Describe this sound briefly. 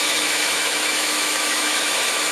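A milling machine spindle runs steadily with a whine of several held tones while a small cutter engraves a metal block.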